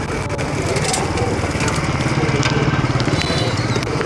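Small engine of a mini pocket bike running steadily, getting a little louder about two and a half seconds in.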